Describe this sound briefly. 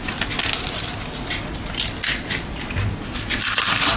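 Kitchen knife chopping crisp lettuce leaves on a wooden cutting board.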